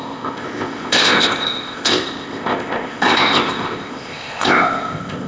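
Gym weights clanking with each repetition: four hard metal knocks about a second apart, each with a short ringing tail.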